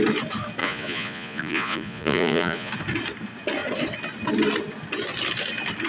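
Multifunction printer feeding sheets of paper through, its rollers and gears running in a repeating cycle of about one sheet a second.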